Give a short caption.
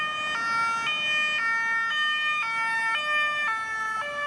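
French two-tone police sirens from several police vans in convoy, each alternating between two notes, the sets overlapping out of step, over street traffic. The sound changes abruptly a few times as the shots change.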